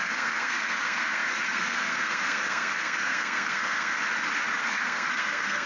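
A huge flock of domestic ducks calling all at once, a dense, steady din of quacking in which no single call stands out. It jumps up in level about a quarter of half a second in.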